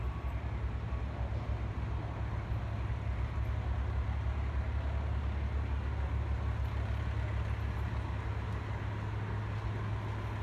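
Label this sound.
fire truck engine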